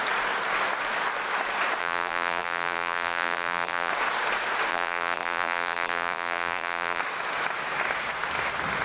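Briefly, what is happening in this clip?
Audience applauding.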